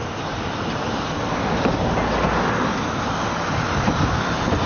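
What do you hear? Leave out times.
Narrow-gauge Double Fairlie steam locomotive running light past at close range, its wheels running on the rails.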